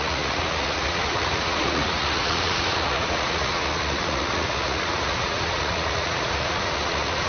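Steady rushing of water below a dam, a continuous even wash of noise with a low rumble underneath.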